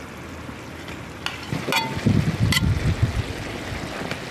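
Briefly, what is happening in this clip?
Chicken drumsticks in tomato sauce simmering and sizzling in a large metal pot as fried potatoes are tipped in and spread with a metal spoon, with scattered light clinks of the utensils on the pot.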